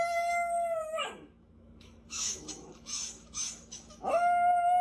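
Two long, steady squeaks from a rubber squeaky toy held in a small dog's mouth, one at the start and one near the end.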